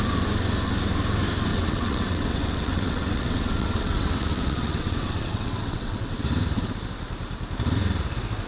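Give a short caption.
Honda CL500's 500cc parallel-twin engine running steadily as the motorcycle is ridden, over road and wind noise.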